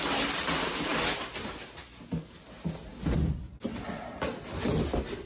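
Gift wrapping paper torn and crumpled off a cardboard box, crackling and rustling, then the box's cardboard flaps pulled open, with a couple of dull thumps from the box being handled about three and five seconds in.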